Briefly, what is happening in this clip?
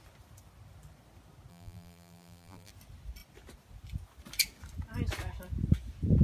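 Low outdoor background rumble with a few faint, scattered clicks.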